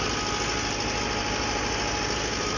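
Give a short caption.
Massey Ferguson 385 tractor's diesel engine running steadily.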